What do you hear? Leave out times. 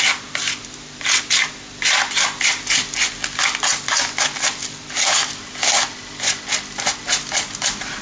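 Palette knife scraping and dabbing acrylic paint onto a paper journal page.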